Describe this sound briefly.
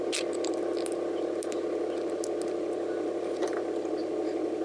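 Small Lego plastic pieces clicking as they are snapped together and set down by hand, a scattering of short, sharp clicks at irregular intervals over a steady background hum.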